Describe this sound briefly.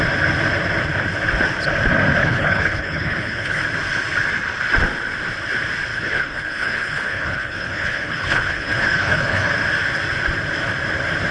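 Wind and water rushing past a windsurfer's rig-mounted camera as the board skims over choppy water, with a few sharp knocks from the board hitting the chop.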